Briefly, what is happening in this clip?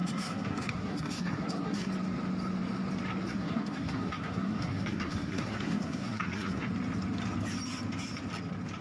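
Crawler excavator's diesel engine running steadily, with a steady high whine over the engine hum and scattered sharp knocks and clatter.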